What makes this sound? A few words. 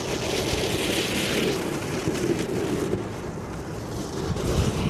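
wind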